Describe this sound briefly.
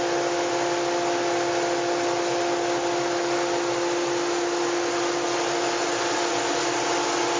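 Powder-coating spray booth running: a steady whir and rush of air from the booth's extraction fan, with a constant hum, while a hand-held powder-coating gun sprays powder.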